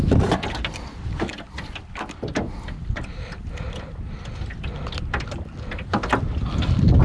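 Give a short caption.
Scattered clicks, knocks and rattles of pliers, a fish gripper and a landing net being handled inside a metal jon boat while a flounder is unhooked.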